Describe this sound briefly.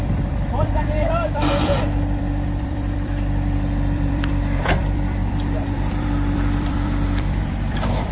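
Diesel engines of a farm tractor and a backhoe loader running steadily.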